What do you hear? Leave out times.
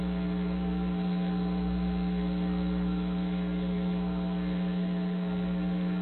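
Steady electrical mains hum with a stack of buzzing overtones, on a broadcast capture whose programme feed has dropped out.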